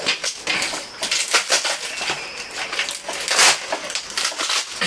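Silver duct tape being peeled and ripped off a taped-up parcel, with crackling and crinkling in an irregular string of sharp rips; the loudest rip comes about three and a half seconds in.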